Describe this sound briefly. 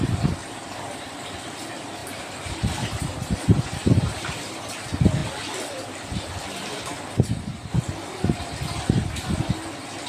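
Clothes being washed by hand in a steel kitchen sink: a wet cloth is squeezed, wrung and dunked in a basin of water, giving irregular splashes and soft thuds.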